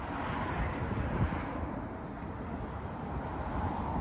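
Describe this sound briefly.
Steady highway traffic noise, rising and falling as vehicles pass, with wind on the microphone and a few low knocks.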